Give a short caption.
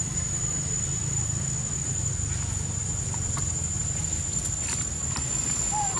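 Steady high-pitched insect drone over a low outdoor rumble, with a few faint ticks.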